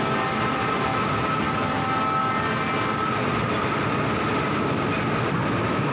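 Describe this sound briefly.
Steady industrial din of machinery in a steel plant's continuous casting bay.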